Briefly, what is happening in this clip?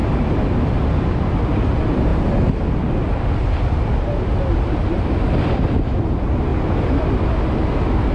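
Steady wind rushing over the microphone, with road and tyre rumble, from an electric motorcycle riding at speed; there is no engine note.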